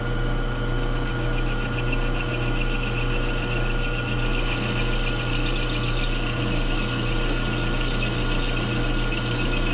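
Milling machine running with a four-flute end mill cutting down into a rough hole in a cast iron casting: a steady motor hum under the fluttering chatter of the cut, as the hole is trued up to take a thread insert.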